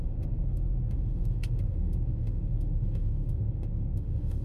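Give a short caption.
A car driving through town, heard from inside.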